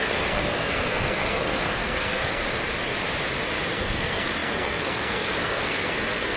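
Steady rush of a swollen, fast-flowing flooded river, mixed with strong typhoon wind.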